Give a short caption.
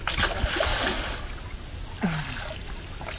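A long bamboo pole slapping and sweeping through shallow stream water.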